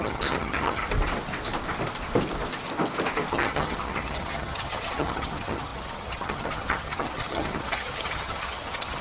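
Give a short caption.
Hailstorm.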